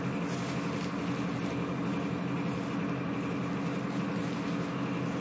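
A steady low hum holding one pitch throughout, with no knocks or clicks over it.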